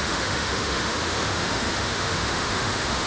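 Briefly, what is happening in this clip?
Steady rushing of a large waterfall, heard from the rocks at its lip.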